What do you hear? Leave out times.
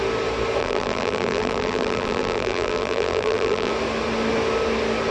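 Seibu 2000-series electric train running, heard from inside the car: a steady rumble of wheels on rail with a whine from the motors and gears.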